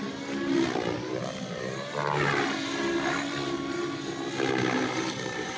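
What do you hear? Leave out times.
Radio-controlled model airplane flying, its motor's steady pitched drone rising and falling as it manoeuvres.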